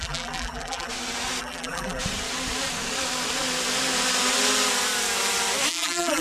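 Quadcopter drone descending close overhead on its automatic low-battery return-to-home, a steady multi-toned propeller whine that grows louder. Near the end the pitch wavers as the motors change speed.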